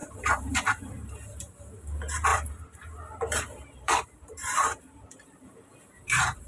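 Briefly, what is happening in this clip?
Metal spatula scraping and clinking against a wok while stirring and frying soft pieces of goat brain.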